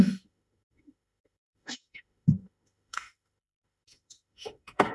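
Scattered short clicks and rustles from participants shifting on exercise mats and cushions, picked up by their microphones and chopped by the video call's noise suppression into brief bits with dead silence between; the loudest come right at the start and near the end.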